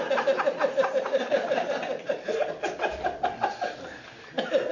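A man laughing hard in quick repeated bursts that tail off about three and a half seconds in, then start again near the end.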